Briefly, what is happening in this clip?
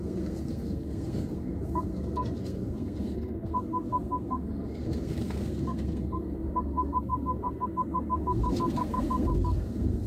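A car's parking sensor beeping in short, same-pitched pips while the car moves into a parking space.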